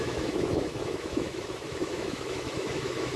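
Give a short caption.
Express train running at speed, its wheels clattering steadily over the rails. A locomotive horn sounds several times over it.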